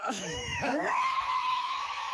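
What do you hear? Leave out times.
Two long, high-pitched cries.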